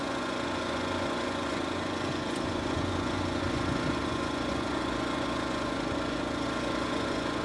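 Small inverter generator's engine running steadily with no load after its heat-gun load is switched off. Near the end its note changes suddenly and the engine speed begins to shift.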